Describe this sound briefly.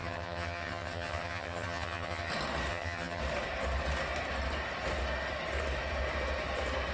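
Electric hand mixer running steadily, its beaters whisking a thick cream mixture for a cheesecake in a ceramic bowl, with a few brief louder spells.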